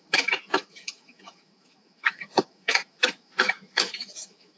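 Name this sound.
tapping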